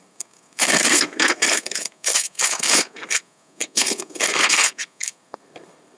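Thin Bible pages being leafed through: a run of short papery rustles and flicks for a few seconds, then stopping.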